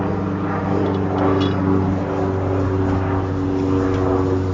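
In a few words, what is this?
model airplane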